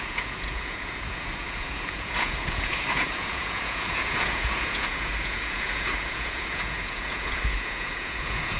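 Churning whitewater rapids rushing past a raft: a steady hiss of broken water, with a few short knocks, the clearest about two seconds in.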